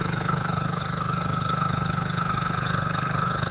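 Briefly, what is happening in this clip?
Small engine of a walk-behind rotary tiller running steadily while its tines churn the soil.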